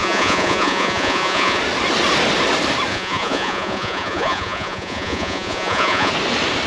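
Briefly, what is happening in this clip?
Small surf waves breaking and washing on the beach, with wind buffeting the microphone.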